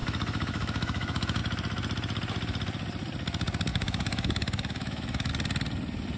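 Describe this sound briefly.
A Kubota two-wheel walking tractor's single-cylinder diesel engine runs steadily as it pulls a boom sprayer through the paddy.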